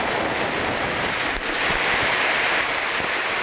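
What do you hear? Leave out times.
Steady rushing of falling water from a waterfall cascading down a limestone pothole shaft.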